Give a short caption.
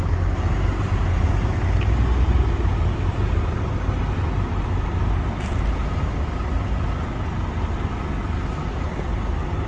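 A motor vehicle's engine running steadily with a low rumble, with a couple of short sharp clicks.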